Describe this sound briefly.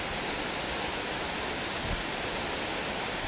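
Steady rush of water pouring over a low stone dam and through the shallow creek below it.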